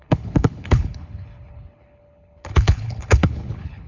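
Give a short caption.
Fireworks display shells firing from mortars.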